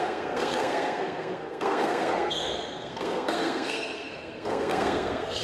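Squash rally: the ball smacking off racquets and the court walls about once a second, with sneakers squeaking on the wooden floor.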